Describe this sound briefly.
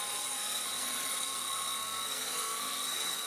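CNC lathe running under constant surface speed, its spindle turning while the tool cuts a metal knob blank under flood coolant: a steady machine whine over cutting noise, its tones drifting slowly in pitch.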